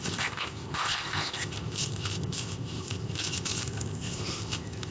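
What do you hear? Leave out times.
Paper puppets being handled: irregular rustling and crinkling of paper.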